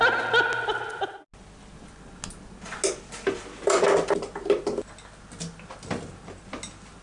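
Ingredients being tipped from small glass bowls into a plastic blender jug: scattered soft knocks and clicks of bowls against the jug and food dropping in. A short pitched sound lasting about a second and a half opens it.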